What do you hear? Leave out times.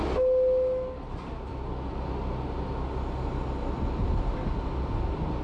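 Interior of an R62A subway car running on the track.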